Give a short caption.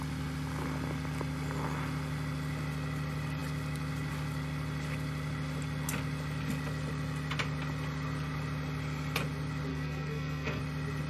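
Flatbed tow truck's engine running at a steady speed while the car is pulled up onto its tilted deck, with a few faint clicks.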